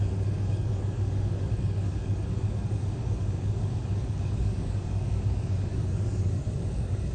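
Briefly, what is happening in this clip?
Car driving at highway speed, heard from inside the cabin: a steady low rumble of tyres on the road and engine.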